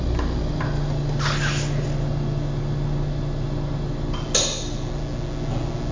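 Low steady hum with a few light button clicks, then one sharp click about four and a half seconds in as a countertop ice maker is switched on.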